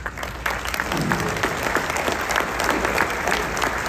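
Audience applauding, the clapping starting up right away and then holding steady.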